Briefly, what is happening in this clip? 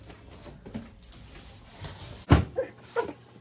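A large cardboard shipping box being opened and handled.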